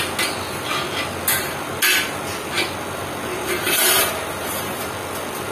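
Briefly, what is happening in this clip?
Scattered clicks and clinks of an Advance TDS-18 stand fan's wire front guard being handled and fitted to the rear guard.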